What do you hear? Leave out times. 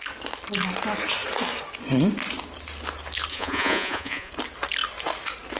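Close-miked mouth sounds of eating fried chicken wings: crunchy bites and chewing as a dense, irregular run of clicks and crackles.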